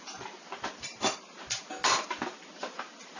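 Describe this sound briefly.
Scissors cutting through a plastic bleach bottle: irregular sharp snips and crackles of the plastic, a handful of them much louder than the rest.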